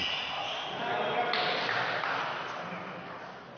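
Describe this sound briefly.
People talking throughout, over the sharp clicks of a table tennis ball struck by paddles and bouncing on the table during rallies.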